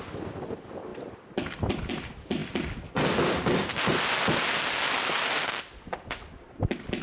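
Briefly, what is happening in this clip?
A Funke Czesc compound firework cake firing: a rapid series of launch shots and bursts, with long stretches of dense crackling from the gold crackle stars.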